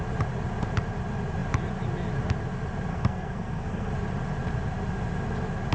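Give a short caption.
A steady low hum like an idling car engine runs throughout.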